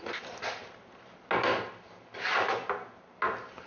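Pieces of wood sliding and rubbing against wood: three short scrapes, the first and last starting sharply, each fading within about half a second.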